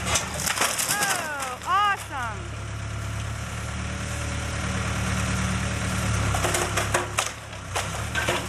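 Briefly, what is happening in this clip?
Case Construction King backhoe loader's diesel engine running steadily under hydraulic load as its bucket tears into a garage's timber roof, with wood cracking and splintering.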